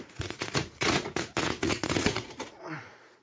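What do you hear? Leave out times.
A hammer knocking apart a camper's thin wooden wall paneling: repeated irregular blows, cracking and breaking wood, with short pauses between flurries of strikes.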